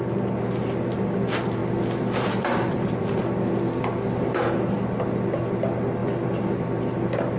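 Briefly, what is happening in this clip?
A hand chisel paring and shaving white cedar on a decoy body, in short scraping cuts, denser early on and sparser later, with a few sharp clicks. A steady low hum runs underneath.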